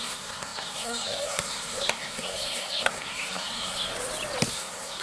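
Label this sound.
football kick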